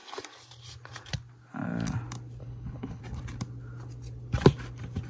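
Handling noise of disc cases: a case rubbing and shifting against a row of cases on a shelf, with scattered light clicks and a couple of sharper clicks near the end. A faint steady low hum sets in about one and a half seconds in.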